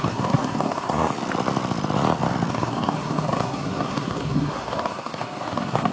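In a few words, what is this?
dirt bike engine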